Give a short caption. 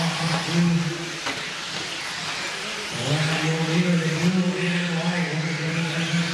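Radio-controlled 4x4 short-course trucks racing on an indoor dirt track: motors whining up and down over the scrabble of tyres on dirt.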